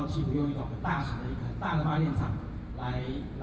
Taipei, Taiwan - Anti-Nuclear Power
Different social movement groups speech, Anti-Nuclear Power, Zoom H4n+ Soundman OKM II
中正區 (Zhongzheng), 台北市 (Taipei City), 中華民國, 26 May 2013